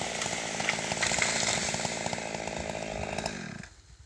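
Husqvarna two-stroke chainsaw running at full throttle, bucking a fallen oak log. The steady engine note cuts off abruptly about four seconds in.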